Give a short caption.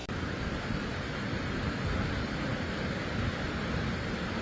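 Steady rushing roar of a flood-swollen, mud-laden mountain river running through flood debris.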